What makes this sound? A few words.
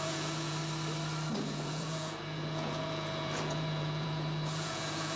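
firewood processor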